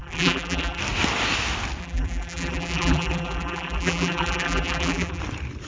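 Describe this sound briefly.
A plastic sack rustling and crinkling as fertilizer granules are tossed out by hand onto the ground, in irregular rustles and patters.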